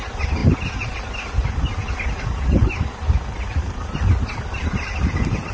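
Small birds chirping over and over, over the uneven low rumble of wind buffeting the microphone.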